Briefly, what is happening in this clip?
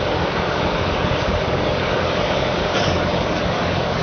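Kubota Neostar B2441 compact tractor's diesel engine running steadily while it drives the PTO-powered fan of a trailed air-blast sprayer, which gives a continuous rush of air as it blows spray mist into the vines.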